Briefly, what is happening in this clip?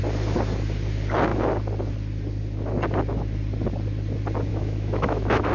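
A boat's engine runs with a steady low hum while wind gusts buffet the microphone and waves wash against the hull in rough seas.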